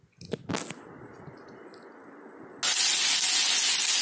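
Chopped ginger and garlic sizzling in hot oil in a kadai; the steady sizzle starts suddenly about three seconds in. Before it, a few sharp knocks sound about a second in.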